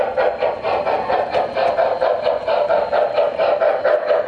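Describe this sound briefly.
O-gauge model PRR Mikado steam locomotive running with a train of coal hoppers: a fast, even rhythm of chuffs and wheel clatter on the track.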